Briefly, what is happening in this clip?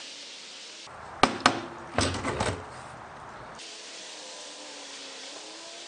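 Hand tools and metal parts of an old Homelite ZIP chainsaw clinking, knocking and scraping as it is handled for restoration. Scattered separate knocks.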